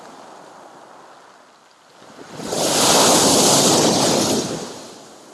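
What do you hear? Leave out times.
Sea surf washing on a pebble shore.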